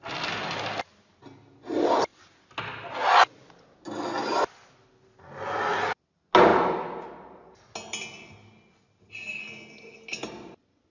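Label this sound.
metal parts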